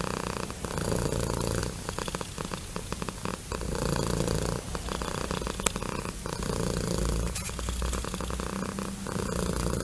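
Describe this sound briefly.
A domestic cat purring steadily.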